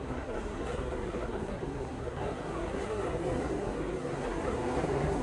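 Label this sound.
subway train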